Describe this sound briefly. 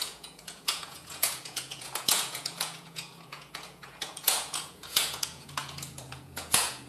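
Metal tube sections of a Hobbi Outdoor folding camping cot's leg assembly clicking and clattering as they are unfolded and fitted together by hand, in irregular sharp knocks.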